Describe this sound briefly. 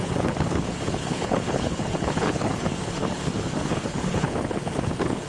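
Suzuki V-Strom motorcycle running steadily at road speed, its engine hum buried in heavy wind noise buffeting the bike-mounted camera's microphone.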